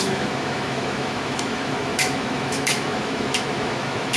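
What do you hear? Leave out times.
Snow crab leg shells cracking and snapping by hand.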